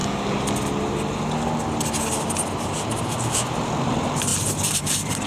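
Steady low drone of idling engines and road traffic. From about four and a half seconds in, scraping and clicking from the camera being handled come in over it.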